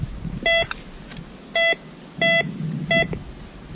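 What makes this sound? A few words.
metal detector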